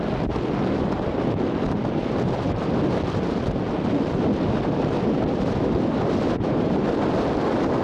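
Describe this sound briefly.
Steady rush of wind buffeting the microphone and water rushing past a RIB speedboat running at speed, with no distinct engine note standing out.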